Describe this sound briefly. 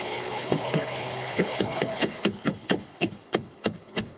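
Hammering or nailing on wooden roof battens: sharp knocks, some in quick runs of several strikes.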